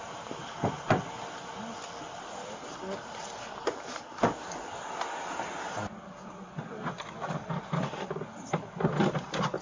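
Steady street noise with a few sharp knocks and rustles as a handcuffed person is put into the back seat of a police SUV. The hiss drops away about six seconds in, and a cluster of short rustling knocks follows near the end.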